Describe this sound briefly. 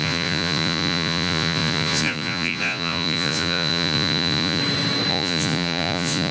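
Water pump motor driven by a variable frequency drive (VFD), running steadily with a constant high-pitched whine over a steady hum.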